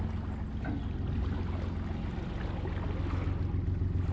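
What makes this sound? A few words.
engine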